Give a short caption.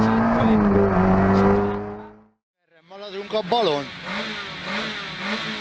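Peugeot 106 Rallye rally car's engine at high revs, heard from inside the cabin, its pitch falling and climbing again several times.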